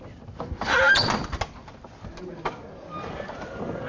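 Sliding blackboard panel being forced along its track: a loud squeak and scrape about a second in, then scattered knocks and a sharp click.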